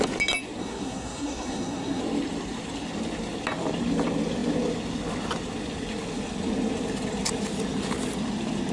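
Small items being handled and set down on a garden table: a quick cluster of sharp clicks and knocks at the start, a single click a few seconds later and a couple of faint ones near the end, over a steady low background noise.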